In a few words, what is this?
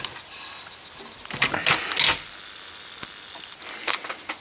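cat flap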